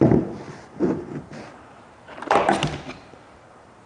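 A small bronze cleat set down on a tabletop with a sharp knock, a softer knock about a second later, then a quick run of clicks a little past halfway as a folding rule is snapped open.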